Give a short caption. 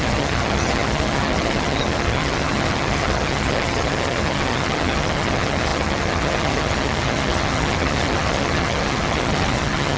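A steady, even hiss of noise with a few faint ticks, and no bird calls.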